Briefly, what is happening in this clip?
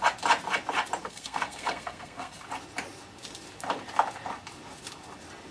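Light metallic clicks and scrapes of a nut and spring washer being fitted by hand onto a washing machine motor's tensioning bolt, with gloved fingers rubbing on the bracket.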